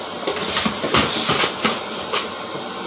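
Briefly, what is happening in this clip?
Rustling and crinkling of packaging as items are rummaged through by hand, with a few light clicks and knocks.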